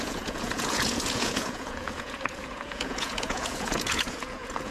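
Mountain bike rolling over a rough, damp dirt trail: steady tyre noise with frequent small clicks and rattles from the bike.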